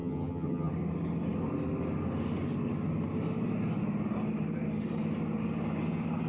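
A bus engine and drivetrain running steadily under way, heard from inside the passenger cabin as a low, even drone over tyre and road noise.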